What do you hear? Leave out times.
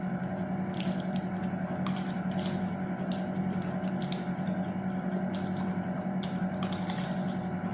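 Soft mouth sounds of hand-eating: wet chewing and squishing.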